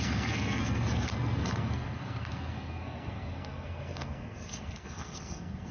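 Freight train cars rolling past with a steady wheel squeal, cut off abruptly a moment in. Then a car drives along a street, its engine and tyre noise slowly fading.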